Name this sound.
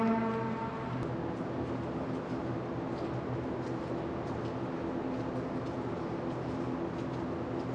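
cow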